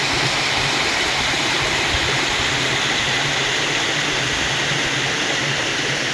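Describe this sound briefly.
Small waterfall of spring water cascading down a sandstone bluff into a pool.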